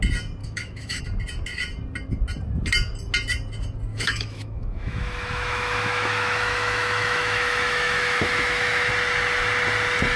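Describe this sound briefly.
A long metal tool tapping, clinking and scraping inside a rooftop RV air conditioner's fan housing, chipping out a mud dauber nest lodged on the fan.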